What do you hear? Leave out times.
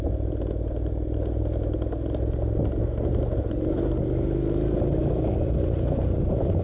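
Honda NC700's parallel-twin engine running as the motorcycle rides over a gravel track, with rattling and small clicks from the stony surface and wind on the microphone.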